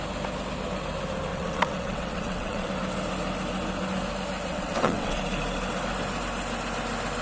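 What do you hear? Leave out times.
Diesel truck engine idling steadily.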